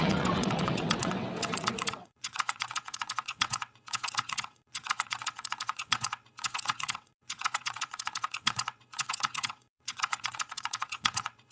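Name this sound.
keyboard typing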